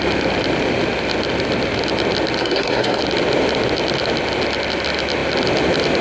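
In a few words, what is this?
motorcycle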